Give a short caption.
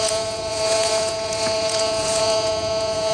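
Metal detector giving a steady buzzing tone, broken by a few short blips.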